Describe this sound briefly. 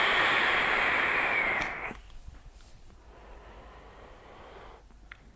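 A long drag on an e-cigarette.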